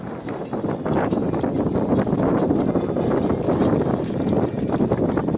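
Wind buffeting the microphone, a heavy gusty rumble that swells about half a second in and stays strong.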